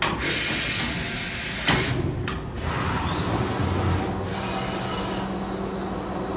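Mazak VCN 700D vertical machining center moving its axes: the table and spindle head travel with a rush of sliding and drive noise that starts suddenly, a sharp clack about two seconds in, then settles into a steady hum.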